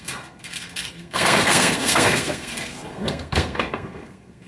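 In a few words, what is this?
oven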